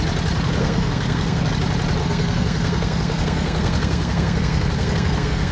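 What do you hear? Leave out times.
Two-wheel walking tractor's single-cylinder diesel engine running steadily under load as it pulls a loaded trailer, with a loud, rapid, even beat.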